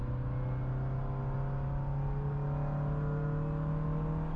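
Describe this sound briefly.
Honda Civic Si's 2.0-litre i-VTEC four-cylinder engine heard from inside the cabin while driving, with road noise. The engine note holds steady.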